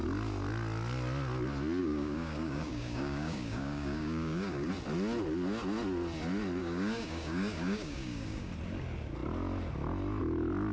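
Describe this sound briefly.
2022 Honda CRF250RX's 250cc single-cylinder four-stroke engine revving up and down over and over as the bike accelerates and backs off on a dirt track.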